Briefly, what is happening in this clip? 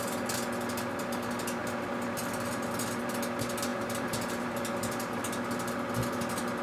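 Microwave oven running with a steady hum, under a fast, irregular crackle from an SOS steel-wool pad and a pencil burning and sparking inside it.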